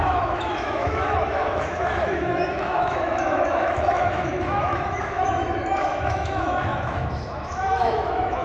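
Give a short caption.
Basketball game sounds in a reverberant gym: many voices of players and spectators calling out and talking over one another, with a basketball bouncing on the hardwood floor.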